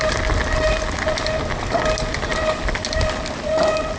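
Mountain bike rolling downhill on a concrete road: tyre noise and low rumble with scattered clicks and rattles from the bike.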